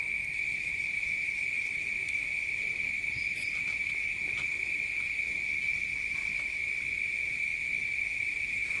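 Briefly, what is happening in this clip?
A cricket trilling steadily at one high pitch.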